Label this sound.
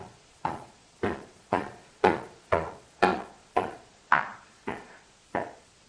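footsteps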